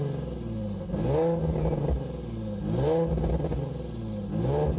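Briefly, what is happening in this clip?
Nissan 350Z's 3.5-litre V6 free-revving through an aftermarket stainless-steel valved exhaust.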